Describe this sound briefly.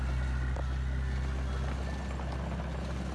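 Small crawler bulldozer's diesel engine running steadily as it pushes soil.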